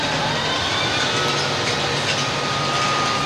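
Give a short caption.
Inside a Karosa B 961 articulated city bus under way: the engine and drivetrain run steadily.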